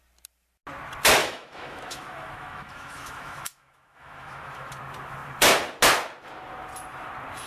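Three pistol shots: one about half a second in, then a quick pair about half a second apart near the middle, each very loud and sharp, over a steady noisy background.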